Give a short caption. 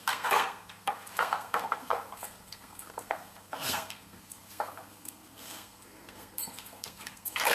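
Dog nosing and pawing at a plastic Nina Ottosson Dog Casino puzzle toy: its drawers and bone-shaped pegs clatter and knock in spells of rapid clicking, about four spells with scattered single clicks and quieter gaps between.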